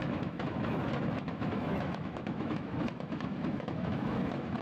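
Aerial fireworks going off, with many sharp crackles and pops in quick, irregular succession.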